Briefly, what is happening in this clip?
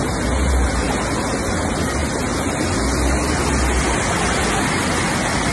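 Torrential rain pouring down and floodwater rushing through a street, a steady heavy hiss of water.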